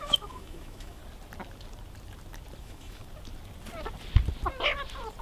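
Chickens clucking softly, with a short call just after the start and a louder call near the end, preceded by a low thump.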